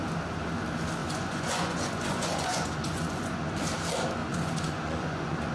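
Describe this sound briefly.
Cardboard Contenders basketball card box being handled and opened: scattered taps, scrapes and knocks of cardboard and packs.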